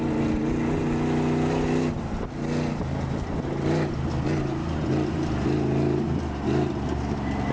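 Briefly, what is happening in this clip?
A 1998 GMC desert race truck's engine running hard as the truck drives past over rough desert ground.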